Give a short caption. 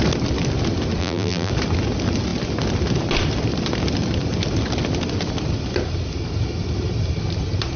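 Fire crackling.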